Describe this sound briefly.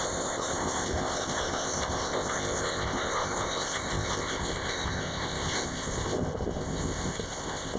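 Steam-powered, belt-driven threshing machine running steadily while threshing oats, a continuous mechanical din with straw blowing out of its stacker pipe.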